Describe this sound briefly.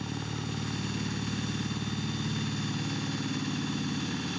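A cordless drill runs steadily in reverse, with a larger bit boring a hole through a boat's fiberglass hull.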